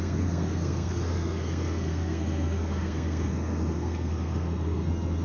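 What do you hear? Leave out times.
Car driving at low speed, heard from inside the cabin: a steady low drone of engine and tyre noise on a paved road.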